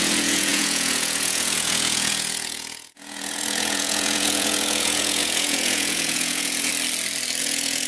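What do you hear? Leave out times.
Longtail racing boat's 13.5 HP (405 cc) engine, run on LPG through a converter kit, running at speed.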